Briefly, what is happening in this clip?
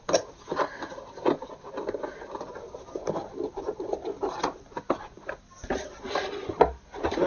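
Cardboard packaging being handled: inserts and flaps are pushed and slid into place inside a laptop box, giving irregular scrapes, rustles and light knocks.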